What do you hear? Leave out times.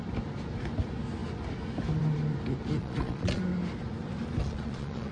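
Hands kneading dumpling dough in a plastic tub, with scattered light knocks against the tub over a steady room hum.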